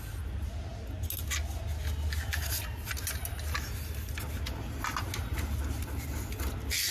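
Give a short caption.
Scattered small clicks and short scraping sounds of hand work on small parts, over a low steady hum.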